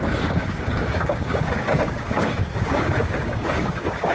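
A small sailboat under way in choppy water: wind buffeting the microphone and water splashing and slapping irregularly against the hull.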